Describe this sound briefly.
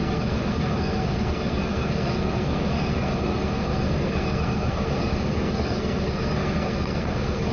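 Steady low background rumble.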